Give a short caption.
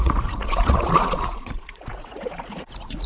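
Rain falling steadily on a river's surface, a dense even hiss.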